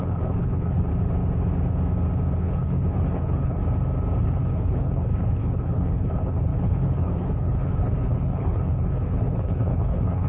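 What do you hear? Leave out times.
Guimbal Cabri G2 helicopter heard from inside the cockpit, its Lycoming four-cylinder piston engine and rotors running steadily.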